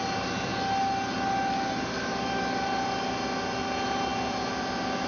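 Burgmeister Powerhawk CNC mill running with a steady hum and whine made of several constant tones, while its X axis is jogged from the control panel.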